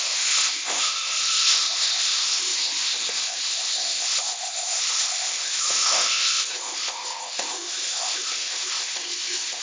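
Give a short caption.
Handheld angle grinder grinding metal: a hiss of the abrasive disc on the metal over a motor whine that wavers up and down in pitch.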